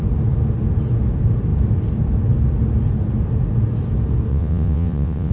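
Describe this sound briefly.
A car driving at road speed: a steady, dense low rumble of engine and tyre noise, with faint light clicks through it.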